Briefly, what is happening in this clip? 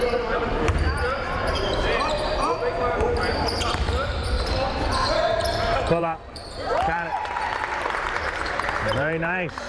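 A basketball bouncing on a hardwood gym floor, with indistinct voices of players and onlookers around it.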